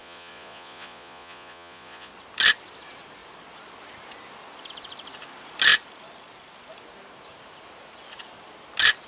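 Small birds chirping and trilling over a quiet background, with three short, sharp, loud sounds at even spacing about three seconds apart, the loudest thing heard.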